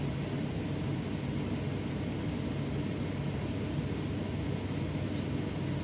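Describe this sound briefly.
Cabin drone of an ATR 72-600 turboprop airliner's engines and six-bladed propellers, heard beside the propeller on approach to landing. The drone is steady, with a faint high whine running through it.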